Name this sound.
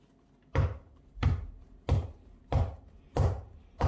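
dough slapping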